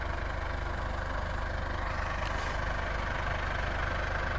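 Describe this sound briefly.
International 885 XL farm tractor's diesel engine running as the tractor pulls up a muddy track toward and past the listener.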